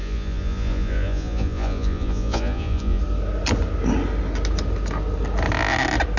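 A thin screwdriver clicking and scraping against the gear lever's plastic and its metal retaining clip, with a short scraping spell about five and a half seconds in and a quick run of small clicks near the end, over a steady low hum.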